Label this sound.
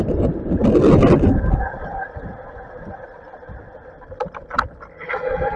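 e-bike motor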